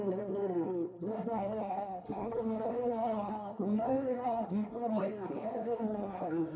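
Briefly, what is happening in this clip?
A man speaking continuously in an excited, rapid run of live cricket commentary.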